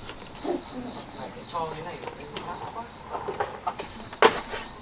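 Insects chirping steadily in a high, pulsing band; about four seconds in, a single sharp knock of a chop on the wooden chopping block, the loudest sound here.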